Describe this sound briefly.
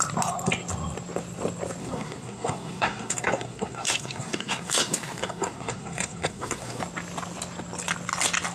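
Close-miked chewing of boiled quail balut (pugolot) and lettuce: irregular wet mouth smacks and sharp clicks, several in quick clusters.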